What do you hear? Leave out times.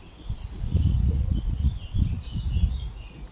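Garden birdsong: several birds chirping and singing in short overlapping phrases throughout.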